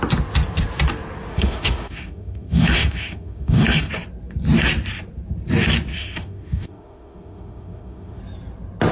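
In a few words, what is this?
knife chopping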